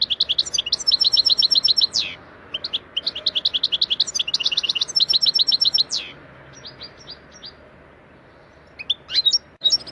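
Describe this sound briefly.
European goldfinch singing: long phrases of fast, repeated twittering notes, broken by short pauses.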